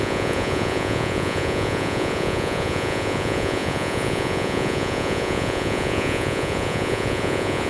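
Steady hum and rushing noise of a metro train standing at a station platform, heard from inside the car.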